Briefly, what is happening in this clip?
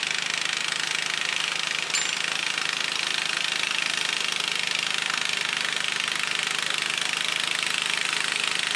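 Modified pulling garden tractor's engine running loud and steady under load as it drags a weight-transfer sled down the dirt track.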